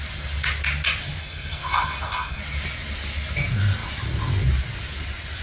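A kitten nibbling and pawing at a ribbon wand toy: three small sharp clicks about half a second in, then soft faint rustling and a faint low rumble.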